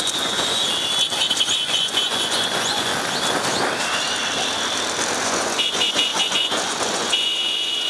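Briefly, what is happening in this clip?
Motor vehicles running at speed, with a dense rushing noise throughout.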